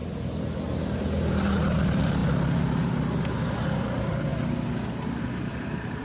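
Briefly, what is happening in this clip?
An engine passing by.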